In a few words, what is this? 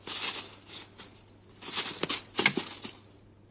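plastic bag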